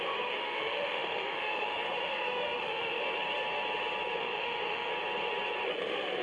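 Uniden BC370CRS scanner radio's speaker putting out a loud, even hiss with a faint steady tone in it; the tone stops near the end.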